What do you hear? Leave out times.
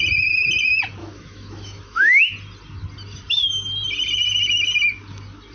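Black kite calling: a few short rising whistles.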